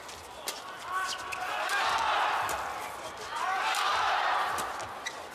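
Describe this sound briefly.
Badminton rally: sharp racket-on-shuttlecock hits at irregular intervals.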